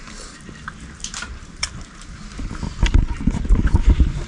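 A few faint clinks of plates and cups at a meal, then, from about three seconds in, a run of loud low thumps and rumbling from the camera being handled and swung around.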